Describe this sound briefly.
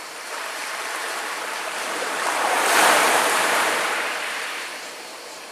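Small sea waves washing up over a pebble beach and rolling back across the stones.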